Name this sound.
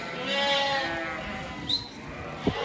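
sheep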